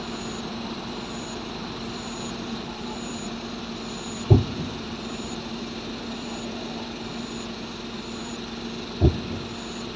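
Two distant firework shell bursts heard as dull booms, one about four and a half seconds in and one near the end. A faint insect chirp repeats about once a second.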